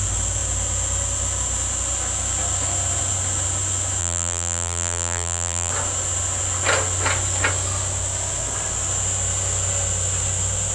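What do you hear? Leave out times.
Diesel engines of two crawler excavators, one a Komatsu, running in a steady low drone at work, with a steady high-pitched hiss over them.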